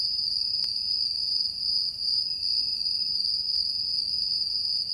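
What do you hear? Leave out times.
Crickets chirring steadily: one faint, unbroken high trill.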